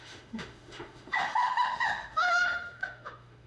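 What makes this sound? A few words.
laughter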